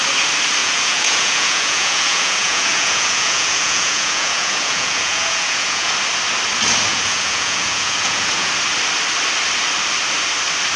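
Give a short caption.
Steady hiss of room noise with a few short, sharp metal knocks as a vacuum circuit breaker is handled and positioned on its lifting truck.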